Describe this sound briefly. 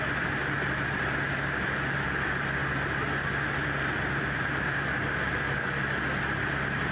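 Helicopter in flight heard from inside the cabin: the engine and rotor make a loud, steady drone with a constant low hum and a higher whine above it.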